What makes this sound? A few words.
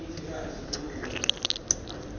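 poker chips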